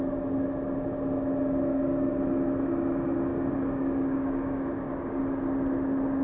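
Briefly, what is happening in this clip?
Twin jet engines of a Boeing 767 airliner running steadily at low power as it rolls along the runway: an even rushing noise with a few steady humming tones that neither rise nor fall.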